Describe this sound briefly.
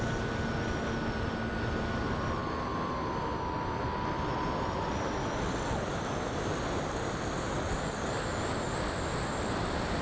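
Zeta Science FX-79 flying wing in flight, heard from its onboard camera: a steady rush of wind over the airframe with the electric motor and pusher propeller whining.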